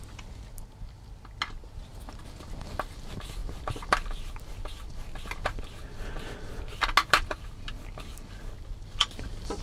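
Screwdriver driving small 3x10 mm screws into the plastic front gearbox and chassis of a Tamiya MF-01X RC car kit, with scattered sharp clicks and small knocks of the plastic parts being handled. There is a quick run of clicks about six and a half seconds in and a louder knock near the end.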